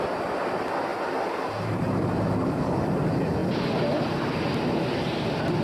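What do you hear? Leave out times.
Piston-engined WWII fighter aircraft droning overhead, with wind rumbling on the microphone.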